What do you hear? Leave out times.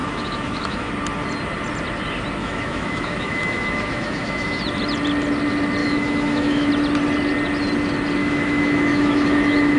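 Boeing 767 jet engines at taxi power.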